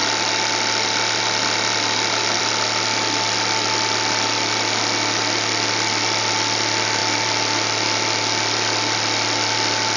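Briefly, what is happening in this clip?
Film projector running: a steady motor hum with a constant thin whine and an even hiss, unchanging throughout.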